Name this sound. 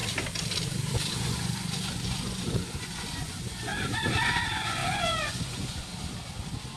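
rooster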